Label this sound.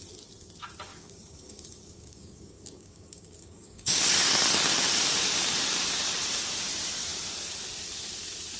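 sizzle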